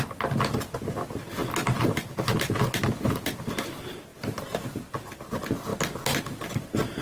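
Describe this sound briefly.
Irregular clicks, knocks and scrapes of hard plastic being handled as an FPV monitor and its wooden mount are fitted onto a radio controller's handle.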